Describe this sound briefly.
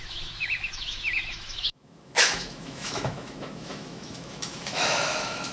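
A few short bird chirps over a steady low hum.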